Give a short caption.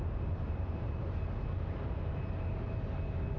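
Jet engines of an Airbus A380 airliner running as it rolls down the runway after landing: a steady, deep noise with a few faint, steady whining tones over it.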